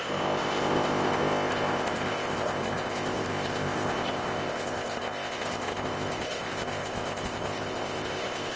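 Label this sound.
paintball markers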